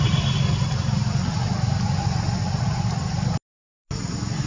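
Steady low rumble of an engine running, cut off by a brief total dropout about three and a half seconds in before it resumes.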